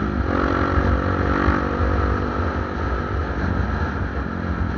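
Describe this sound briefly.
Motorcycle engine running under way, with a heavy low rumble of wind and road noise.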